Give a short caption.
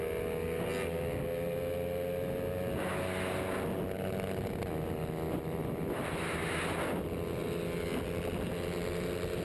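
Small motorcycle engine heard from a camera on the bike itself, running hard under load with wind and road rush.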